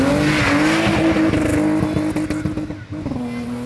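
Rally car accelerating hard past on a gravel road, engine held at high revs with a gear change right at the start and another about three seconds in, tyres hissing on the gravel over the first second or so.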